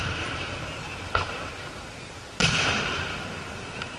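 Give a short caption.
Aerial firework shells bursting.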